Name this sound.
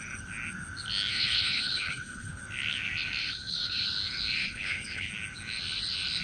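frogs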